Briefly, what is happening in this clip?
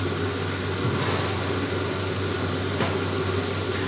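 Stir-frying in a wok over a gas wok burner.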